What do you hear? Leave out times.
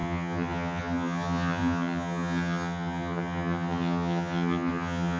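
A pack of streetstock race cars running hard around a dirt oval, the engine note repeatedly rising and falling as the cars accelerate and lift off.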